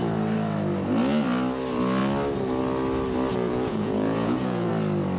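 Honda Grom minibike engine under way, revving up and dropping back several times as the rider accelerates and changes gear.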